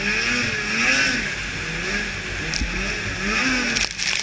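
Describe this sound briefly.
A 2002 Blade Striker 600 racing snowmobile's two-stroke engine at high revs, its pitch falling and climbing again many times as the throttle is eased and reopened, with a steady rush of wind.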